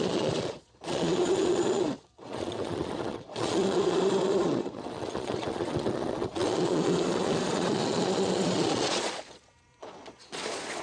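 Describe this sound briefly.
RC rock crawler's dual brushed electric motors and geared drivetrain whining.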